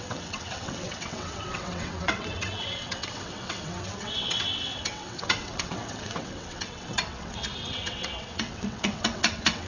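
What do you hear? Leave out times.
Steady sizzle of cooking oil.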